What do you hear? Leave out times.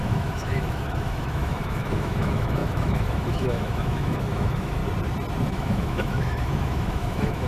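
Vehicle rumble heard from inside the cabin: the engine and tyres running steadily over a rough gravel track.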